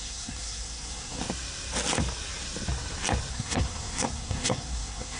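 Chef's knife slicing peeled carrots on a plastic cutting board: sharp chops about two a second, starting about two seconds in.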